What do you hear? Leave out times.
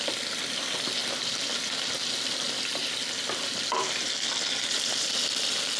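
Sea scallops searing in hot olive oil in a nonstick pan, a steady sizzle, under the stirring of risotto in a stainless steel pot.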